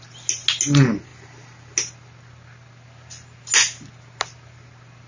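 Eating at a plate: a handful of sharp, separate clicks and clinks of a fork against the plate, the loudest a little before the middle. A short vocal sound comes about half a second in, and a faint steady hum runs underneath.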